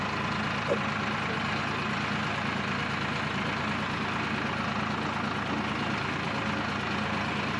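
A vehicle engine running steadily, with one short click about a second in.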